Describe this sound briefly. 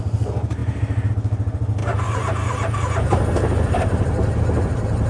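Yamaha Viking side-by-side's single-cylinder engine cold-started at about −18 °C.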